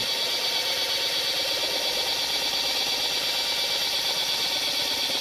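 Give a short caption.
Cordless drill turning a 32 mm spade bit through a plastic car door card, set to plain drill mode rather than the torque clutch.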